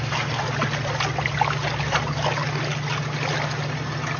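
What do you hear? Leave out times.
Wet, splashing squelches of feet treading sludgy black sand in water, over the steady low hum of a motor running throughout.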